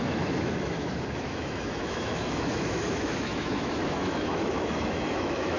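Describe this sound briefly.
Freight cars of a passing train rolling by close: a steady, loud noise of steel wheels on the rails.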